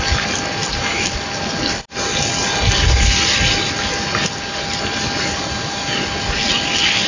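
Chicken curry sizzling in a cast-iron skillet over a campfire, a steady frying hiss, with a wooden spatula stirring and scraping through it and a few sharp clicks. The sound cuts out for a moment about one and a half seconds in.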